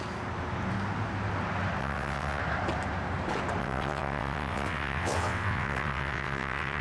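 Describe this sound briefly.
Steady motor-vehicle rumble with a low hum that swells and fades, and a few sharp clicks.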